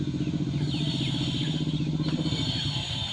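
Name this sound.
motorcycle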